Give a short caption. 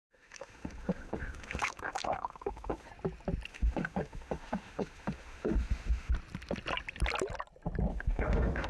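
Shallow surf sloshing and splashing around a waterproof camera housing, with many irregular knocks and bumps.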